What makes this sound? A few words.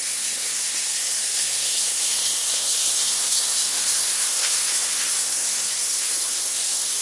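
waterfall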